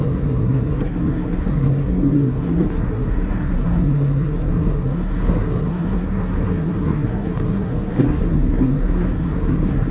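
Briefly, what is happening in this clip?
Polaris RZR side-by-side's engine running at a steady pitch as it drives over a rough, rocky trail, with scattered small knocks over the drone.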